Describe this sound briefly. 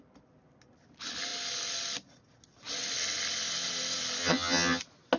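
Cordless drill boring a small hole through a hinge's screw hole into a thin sheet-metal cylinder, in two runs.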